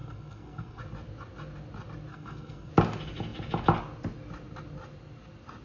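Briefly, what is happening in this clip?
Paint marker tip dabbing and scratching on a plastic light switch cover.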